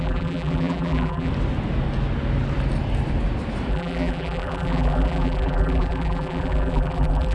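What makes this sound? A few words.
truck engine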